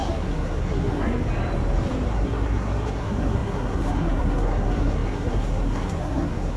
Zürich, St. Peterhofstatt, Schweiz - Kleiner Stadtplatz
Spielende Kinder, Handwerker, Linienflugzeug, Passanten, Kinderwagen über Pflastersteine, Glockenschlag 17:00 Uhr von Kirche St Peter und Fraumünster, kl. Flugzeug, Rollkoffer über Pflastersteine.